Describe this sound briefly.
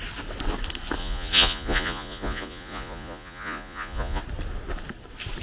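Footsteps crunching on a gravel lane at a walking pace.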